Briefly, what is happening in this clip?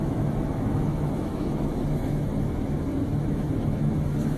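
Steady low outdoor rumble.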